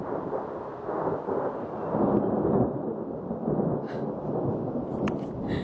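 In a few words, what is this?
thunder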